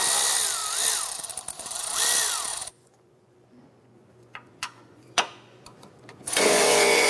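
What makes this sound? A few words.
power tool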